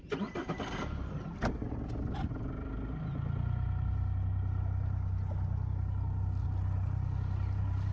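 Small boat outboard motor starting after a few knocks, then running steadily.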